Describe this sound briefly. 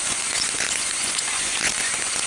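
Kitchen work sped up on fast-forward.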